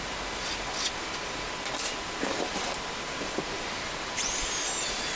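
A few faint clicks and light knocks from hand tools being handled on loft boards, over a steady hiss, with a short faint falling whistle near the end. The circular saw is not running.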